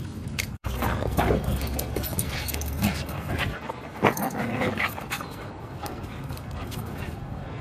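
A dog making a run of short, high calls close to the microphone, most of them between about a half and four and a half seconds in, over wind noise.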